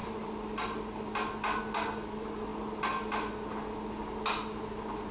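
A cooking spoon knocking against a wok while stirring: about seven short, sharp clicks at uneven intervals, over a faint steady hum.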